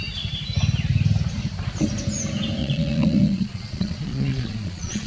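Outdoor ambience: birds chirping in short high calls over a low steady rumble, with a faint low call about four seconds in.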